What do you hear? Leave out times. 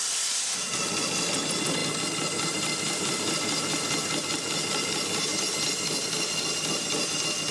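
Steam hissing steadily from around the cylinder of a small vertical steam engine.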